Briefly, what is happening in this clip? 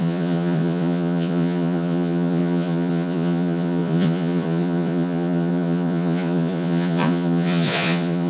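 Chef's knife chopping broccoli on a wooden cutting board: about a dozen sharp knocks of the blade on the board, spaced irregularly, over a steady low hum.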